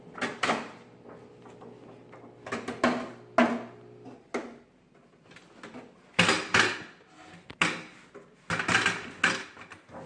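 A wide metal painting knife scraping and knocking on a palette board as paint is worked, in a string of short, uneven scrapes. A faint low hum runs under the first half and stops a little before the halfway point.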